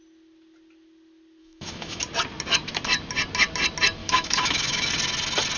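After a near-silent start, a hand file rasps over metal clamped in a vise, starting about one and a half seconds in with a run of quick strokes. Near the end it gives way to sandpaper rubbing fast and continuously, which stops abruptly.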